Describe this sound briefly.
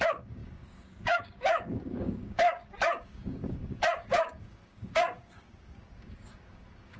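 Dachshund barking: about a dozen short, sharp barks, mostly in quick pairs.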